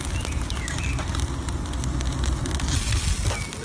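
Wood fire crackling in a wood-fired pizza oven, with scattered sharp pops from the burning wood and embers, and a T-bone steak sizzling on a wire rack above them.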